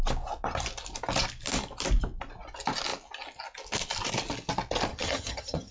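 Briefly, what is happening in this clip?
Hands opening a shrink-wrapped cardboard trading card box: plastic wrap crinkling and cardboard scraping, a quick run of clicks and crackles.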